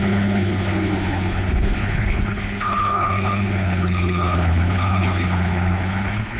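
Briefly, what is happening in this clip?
John Deere 329D compact track loader's diesel engine running under way, its pitch rising and falling as it is throttled and steered.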